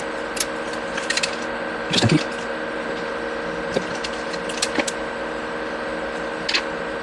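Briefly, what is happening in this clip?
Sparse small clicks and taps of through-hole resistors and their wire leads being handled on a desk, about a dozen in all and irregularly spaced, over a faint steady electrical hum.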